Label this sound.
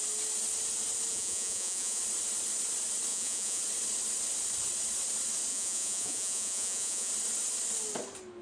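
plasma cutter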